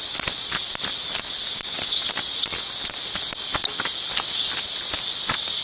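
A quick run of about nine sharp cracks a little under half a second apart, stopping about three and a half seconds in: BSA Superten PCP air rifle pellets striking the paper target on a wooden post.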